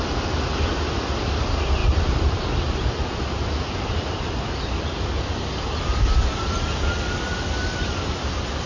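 Outdoor ambience with a steady low rumble and hiss, like wind on the microphone, with two brief gusts. About five and a half seconds in, a faint drawn-out tone rises slightly and holds for about two seconds before fading.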